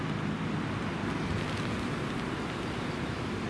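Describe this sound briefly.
Storm wind rushing over the microphone.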